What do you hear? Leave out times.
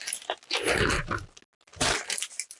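Baking paper crinkling and rustling as hands lift it and lay it over a baked sponge sheet, in an irregular string of short crackles.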